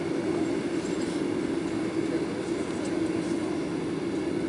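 Steady cabin rumble inside a Boeing 737-800 taxiing, heard from a seat over the wing: the CFM56-7B engines running at low thrust with the airframe rolling along the taxiway.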